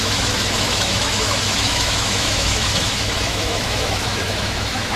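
Seawater running and bubbling in a live seafood tank, a steady flow over a constant low hum.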